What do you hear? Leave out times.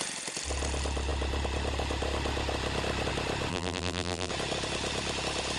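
OS FT-120 Gemini four-stroke flat-twin model aircraft engine turning a propeller on a test bench.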